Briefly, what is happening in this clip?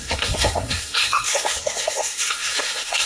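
A rooster crowing.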